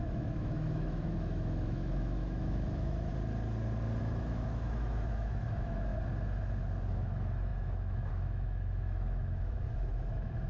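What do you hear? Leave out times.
2015 Harley-Davidson Dyna Low Rider's air-cooled V-twin engine running under way, its note stepping up and down several times as the throttle opens and closes, with wind rush over the camera.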